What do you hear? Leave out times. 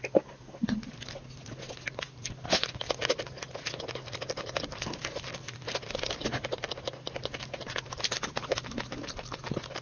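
Close-miked eating sounds: wet chewing, lip smacks and many small mouth clicks as a person eats saucy fried noodles and spicy chicken by hand.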